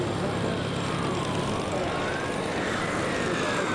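Air Tractor AT-802 Fireboss turboprop firefighting aircraft flying, a steady engine and propeller drone. A faint siren wails under it, rising and falling slowly about every two seconds.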